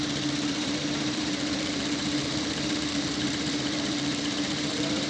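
Industrial lockstitch sewing machine running at a steady speed with an even hum, stitching fabric through a P952 gathering foot so that the cloth gathers as it feeds.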